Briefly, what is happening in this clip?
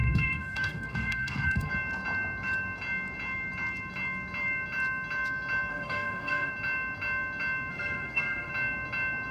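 A train going by.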